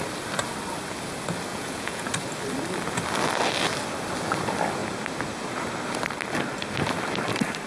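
Footsteps crunching in snow over a faint steady hiss, with a quick run of sharp crunches and clicks near the end.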